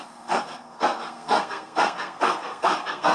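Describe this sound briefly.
GWR Modified Hall class 4-6-0 steam locomotive, a two-cylinder engine, starting a train away: its exhaust chuffs begin slow and quicken steadily into a rapid, even beat. The cylinder drain cocks are open, adding a steady hiss of steam.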